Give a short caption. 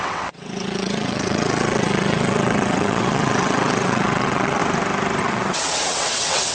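Street traffic noise: a steady hiss.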